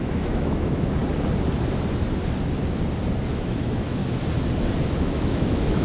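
Sea surf washing in with wind rushing over the microphone, a steady low rushing noise. A few quick ticks sound right at the start.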